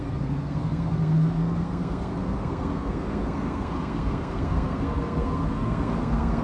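Cabin of the PHX Sky Train, a rubber-tyred Bombardier Innovia APM 200 people mover, running along its guideway: a steady rumble of tyres and running gear with a low electric motor whine that rises in pitch near the end.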